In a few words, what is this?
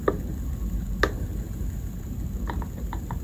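buttons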